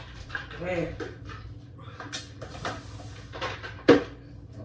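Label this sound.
cup on table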